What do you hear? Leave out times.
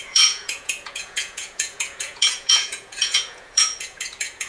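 Eggs being beaten with a fork in a ceramic bowl.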